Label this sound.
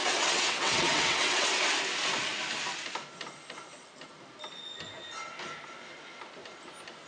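stage noise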